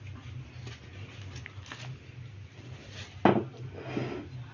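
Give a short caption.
China cups, saucers and teapot clinking and knocking as they are lifted out of a foam-lined box and set down on a table, with rustling of the packaging between the clinks.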